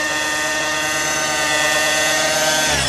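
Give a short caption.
Aeolus 50 nitro RC helicopter flying: its two-stroke glow engine and rotor blades run at a high whine whose pitch keeps rising and falling as the helicopter is thrown through aerobatic manoeuvres.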